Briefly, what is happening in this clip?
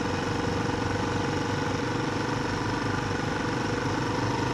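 Steady mechanical hum made of several pitched tones that drift slowly, over a dense rushing noise.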